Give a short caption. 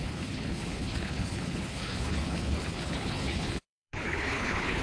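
Heavy rain falling on a flooded paved surface, a steady pattering hiss.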